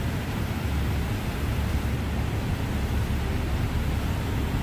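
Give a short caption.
Washworld Razor touchless car wash gantry spraying high-pressure water onto a vehicle: a steady, even hiss of spray.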